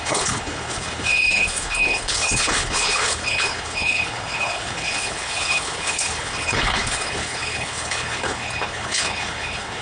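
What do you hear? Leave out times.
Christmas ornaments clinking and jingling in irregular light clicks as they are taken off an artificial tree and dropped into a clear bag, over a steady low hum.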